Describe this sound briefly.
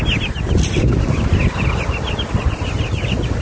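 Cornish cross meat chicks peeping continuously, many quick high calls overlapping.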